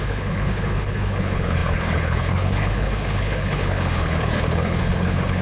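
Powertrac Euro 45 Plus tractor's three-cylinder diesel engine running steadily, a low drone with small shifts in pitch.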